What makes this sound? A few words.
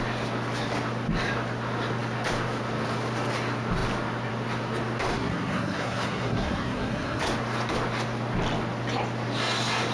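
footsteps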